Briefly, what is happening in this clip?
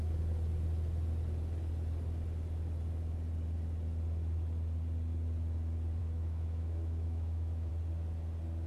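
Twin-engine turboprop airliner (ATR 72) on the runway, its propellers giving a steady low drone with a few steady higher tones.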